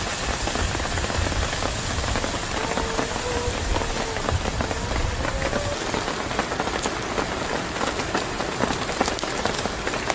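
Steady rain pattering on the tent canopy, mixed with a steak sizzling in a frying pan on a portable gas stove.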